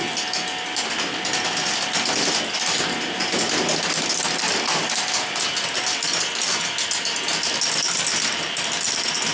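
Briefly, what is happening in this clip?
K'nex ball machine running: plastic balls clicking and clattering along plastic tracks and through elements, with the continuous rattle of motor-driven lifts and gears.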